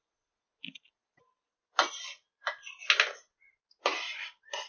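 A metal spoon scraping and clinking against the sides of a stainless steel pot as soup is stirred, in a few short bouts over the second half.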